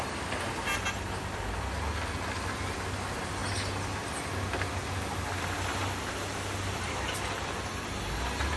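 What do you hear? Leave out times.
Heavy diesel earthmoving machinery running hard, a deep engine note that swells and eases repeatedly as the machines work under load.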